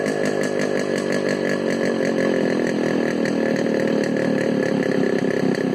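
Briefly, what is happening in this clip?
Yamaha RX 100's single-cylinder two-stroke engine running at high revs, heard at the silencer outlet.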